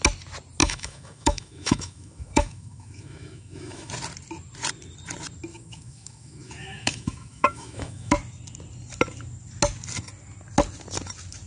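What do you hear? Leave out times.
Small hatchet chopping into the inside of a log as it is hollowed into a wooden mortar.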